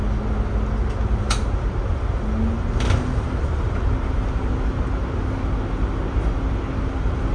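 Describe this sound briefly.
Double-decker bus driving through a road tunnel, heard from inside: steady engine and road rumble with a low drone that steps up and down in pitch a few times.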